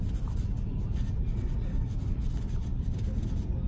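A series of short, faint scratching strokes of a scalpel blade paring away the thick callused skin of a corn on the little toe, over a low steady rumble.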